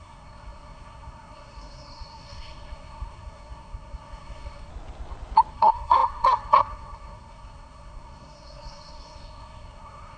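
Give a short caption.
Turkey yelping.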